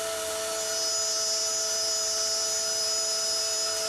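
CNC milling machine's spindle and end mill cutting a metal workpiece under flood coolant: a steady whine. A higher whine joins about a second in.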